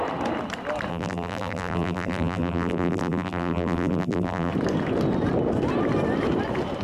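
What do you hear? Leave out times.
Twin jet engines of a MiG-29 fighter in a display pass.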